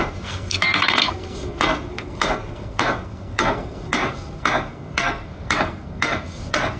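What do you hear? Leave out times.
Blacksmith's hand hammer striking the red-hot end of a steel rod on an anvil.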